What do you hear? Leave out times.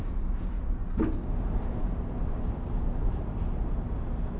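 Steady low rumble inside a ferry under way, from the ship's engines and machinery.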